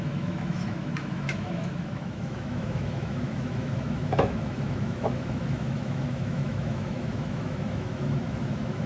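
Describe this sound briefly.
Kitchen knife cutting tomatoes on a plastic cutting board.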